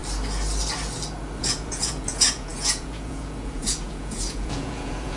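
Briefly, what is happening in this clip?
Wire whisk stirring dry flour in a stainless steel mixing bowl.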